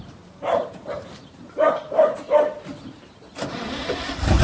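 A diesel truck engine is cranked about three and a half seconds in, catches, and settles into a loud, low, steady run near the end. Before that a dog barks a few short times.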